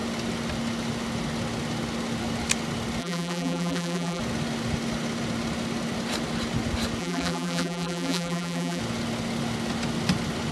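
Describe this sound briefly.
Car engine idling with a steady low hum.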